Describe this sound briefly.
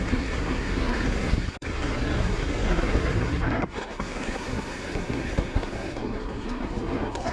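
Mountain bike descending a rough trail at speed: a steady, loud clatter of chain, frame and tyres over rocks and roots.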